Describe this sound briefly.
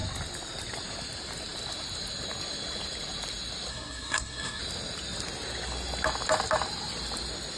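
Large pot of broth at a steaming boil as noodles go in and are stirred.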